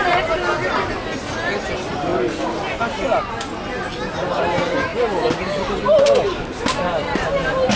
Lubiatowo, restaurants near beach entrance - fish restaurants
visiting the decks of three fish restaurants in Lubiatowo. lots of people having their meals, ordering, pondering what to eat.
Poland, 16 August 2015, 16:39